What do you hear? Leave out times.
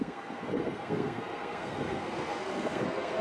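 Kintetsu red-and-white electric commuter train pulling out of the station.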